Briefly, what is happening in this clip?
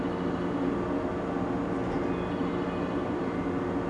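JNR 475 series electric multiple unit standing at the platform, its onboard machinery giving a steady multi-toned hum.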